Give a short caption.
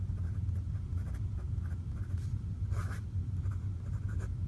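Pilot Vanishing Point fountain pen nib scratching faintly and unevenly on lined paper as words are written. Before that come a few clicks of the pen being handled and put together.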